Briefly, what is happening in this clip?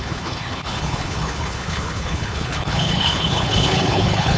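Street traffic noise with motor vehicles running nearby, a steady low rumble.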